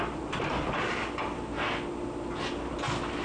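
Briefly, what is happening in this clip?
Microwave oven running with a steady hum, broken by scattered sharp clicks and knocks.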